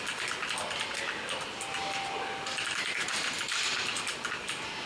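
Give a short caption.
Typing on a Ducky G2 Pro mechanical keyboard with clicky Cherry MX Blue switches: a quick, irregular run of sharp key clicks. Both Shift keys are held down while a sentence is typed, as a test of n-key rollover.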